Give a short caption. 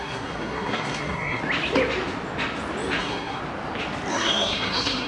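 A few short bird chirps.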